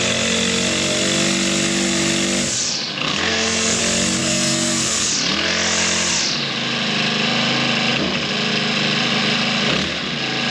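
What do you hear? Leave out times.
Balwaan four-stroke brush cutter engine running just after starting.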